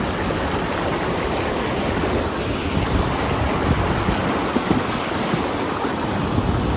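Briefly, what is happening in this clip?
Floodwater rushing and splashing around a Jeep as it wades slowly through deep water: a steady wash of water noise with a low rumble under it.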